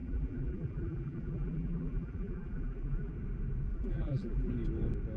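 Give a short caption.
Mercedes E250 heard from inside the moving car: a steady engine and road rumble.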